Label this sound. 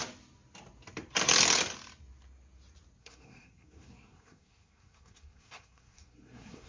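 impact wrench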